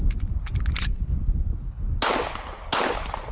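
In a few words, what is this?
pistol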